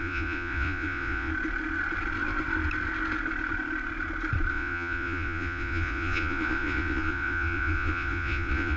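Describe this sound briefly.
Dirt bike engine running at steady revs as the bike rides slowly over a rocky trail, with occasional sharp knocks.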